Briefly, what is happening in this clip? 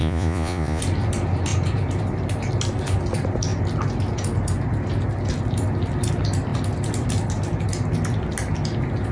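Several kittens eating wet cat food together from plates, a continuous scatter of small, wet clicking and smacking sounds of chewing and lapping, over a steady low hum.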